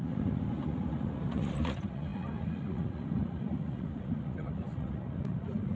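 Steady low rumble of a moving vehicle's engine and tyres on an unpaved dirt road, heard from on board.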